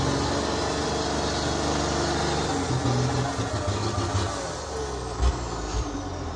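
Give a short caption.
Heavy off-road truck's engine labouring through deep mud, revving up again and again with the pitch climbing and dropping on each surge.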